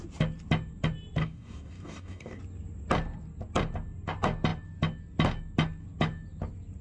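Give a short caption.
Meat cleaver chopping through raw pork ribs on a wooden chopping board.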